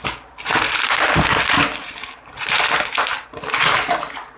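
Plastic bubble wrap crinkling and crackling as it is cut with scissors and pulled off a cardboard box, in four bursts with short pauses between.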